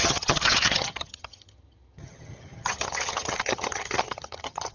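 Brittle objects cracking and crunching as a car tyre rolls over them: a dense run of sharp snaps, a pause of about a second, then a second run.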